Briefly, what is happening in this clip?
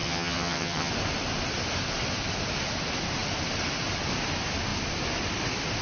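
A large waterfall in strong rainy-season flow: a steady, dense rush of falling water with no breaks.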